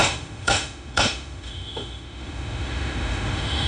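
Bantam rooster pecking at hard ground: three sharp taps about half a second apart, then a fainter one about two seconds in.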